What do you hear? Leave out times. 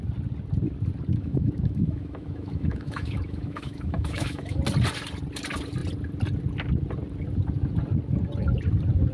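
Wind buffeting the microphone outdoors: an uneven low rumble with a steady hum under it, and a few longer gusts of hiss.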